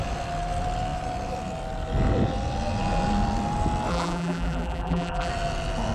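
Sur-Ron X electric motorbike's motor whining, its pitch rising slowly and then falling away as it slows, over wind rumble.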